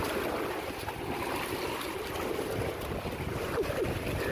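Lake water lapping and splashing in the choppy shallows around a wading dog and man, with wind rushing over the microphone. A couple of short squeaks come through about four seconds in.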